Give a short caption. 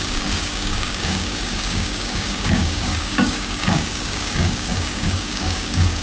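Ginger, onion and leek sizzling in oil in a nonstick frying pan as they are sautéed, stirred with a slotted spatula. A steady hiss, with scattered knocks and scrapes of the spatula against the pan.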